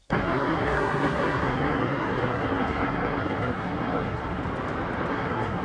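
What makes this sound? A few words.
waterfall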